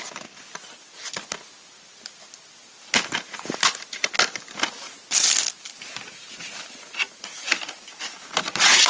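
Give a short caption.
Plastic shrink-wrap being torn and crumpled off a DVD case.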